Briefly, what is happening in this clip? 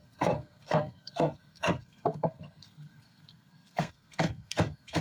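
Broad-bladed knife chopping roasted red peppers on a wooden cutting board.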